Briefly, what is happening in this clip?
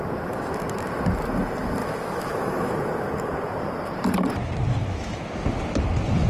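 Steady wind rushing over the microphone on open water.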